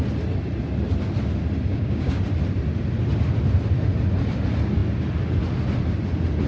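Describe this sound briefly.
Freight cars of a manifest train rolling past: a steady rumble of steel wheels on rail with the clickety-clack of wheels over rail joints.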